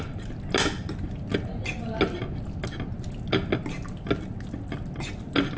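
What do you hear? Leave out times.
Metal spoon clinking and scraping against a ceramic bowl while stirring sliced pork in a thick marinade.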